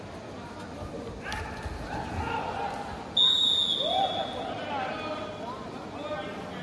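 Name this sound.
whistle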